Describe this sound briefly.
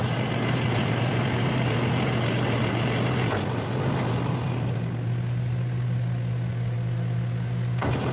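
Metal lathe running with a steady motor hum while a thread is cut, 8 threads per inch, on a 1-inch round bar for a stud bolt.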